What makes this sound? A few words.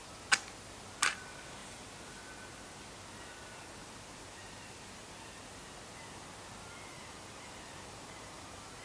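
camp gear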